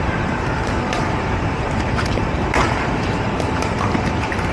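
Pickleball rally: several sharp pops of paddles striking the plastic ball, spaced a second or more apart, over a steady background of street noise.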